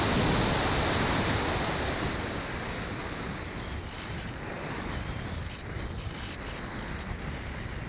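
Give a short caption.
Wind rushing over the onboard camera of a foam RC plane in flight.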